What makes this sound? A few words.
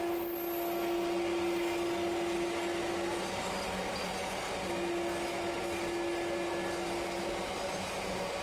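freight train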